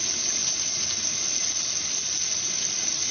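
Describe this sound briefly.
Pork belly and vegetables sizzling steadily in hot oil in a frying pan.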